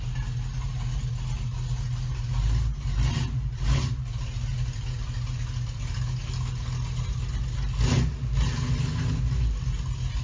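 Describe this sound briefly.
Small-block Chevy 350 V8 of a 1936 Chevrolet coupe hot rod running at low revs, with a few short louder moments, getting gradually louder as the car is driven up into the garage.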